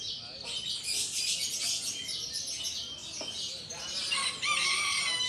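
A rooster crowing, one long call starting about three and a half seconds in, over a constant chatter of chirping caged songbirds.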